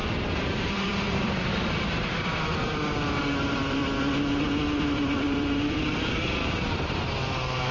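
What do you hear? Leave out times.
Racing kart engine heard from the driver's seat, revving up along the straights and dropping back for the corners, its pitch rising and falling several times over the lap, with wind and tyre noise underneath.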